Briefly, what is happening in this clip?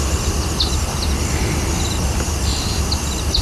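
Rural dusk ambience: insects trill steadily, one trill pulsing evenly, over a low steady rumble.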